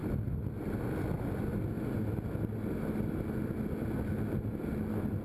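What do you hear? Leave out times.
GWS Slow Stick R/C airplane's electric motor and propeller droning steadily, heard from the camera on board, with wind rushing over the microphone.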